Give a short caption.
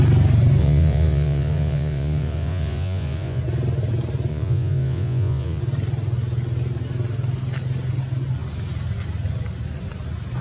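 A motor vehicle's engine passing by.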